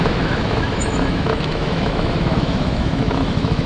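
Steady rolling noise of an electric bicycle being ridden slowly over brick paving.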